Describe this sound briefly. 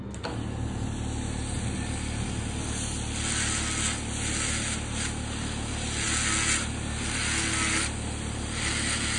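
Podiatry electric nail drill with a rotary burr running steadily on a fungal big toenail.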